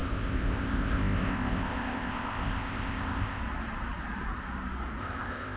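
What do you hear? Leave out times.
Low rumble and road hiss of a passing vehicle.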